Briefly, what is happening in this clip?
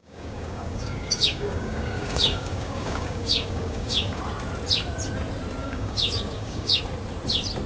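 European goldfinches calling in an aviary: a steady stream of short, high chirps and twitters.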